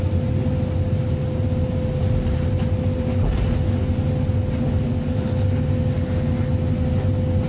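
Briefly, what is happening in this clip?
Excavator diesel engine running steadily under load, heard from the cab.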